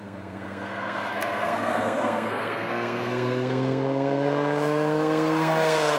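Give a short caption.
A fourth-gen Ram's turbocharged 6.7 Cummins diesel accelerating hard toward and past the listener.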